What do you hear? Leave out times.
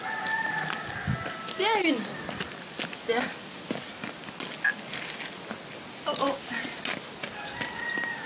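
A faint rooster crowing.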